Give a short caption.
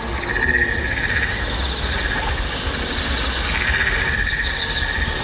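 Frog- and insect-like creature calls from Pandora's themed ambient soundscape.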